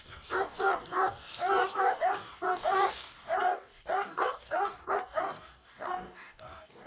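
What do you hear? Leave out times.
Sarplaninac sheepdog barking: short barks in quick runs of several, with brief pauses between the runs.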